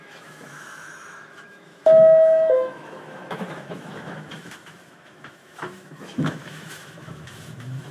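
NYC subway car door chime: two descending tones, the first held longer and loudest. A few seconds later two knocks sound as the doors shut, and near the end the train's low rumble builds as it starts to pull out.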